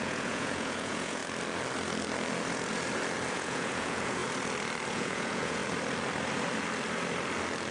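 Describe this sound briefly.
A pack of quarter midget race cars running at racing speed, their small engines making a loud, steady buzzing drone. The pitch rises and falls slightly as individual cars pass and accelerate.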